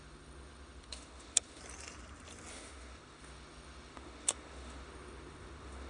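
Baitcasting rod and reel being cast: two sharp clicks, one about a second in and one a few seconds later, as the reel is worked and the lure goes out into the water, over a steady low rumble.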